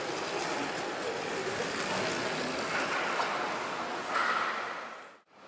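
Steady rushing noise of a bunch of track bikes riding round a wooden indoor velodrome, with a slightly louder patch about four seconds in. The sound drops out briefly near the end.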